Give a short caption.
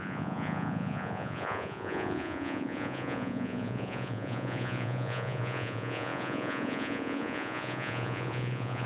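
Supermarine Spitfire's Rolls-Royce Merlin V12 engine and propeller running as the aircraft flies a display pass overhead. The engine note shifts in pitch as it goes by.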